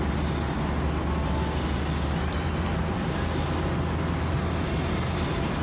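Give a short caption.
City street traffic: cars and vans driving past, a steady hum of road noise.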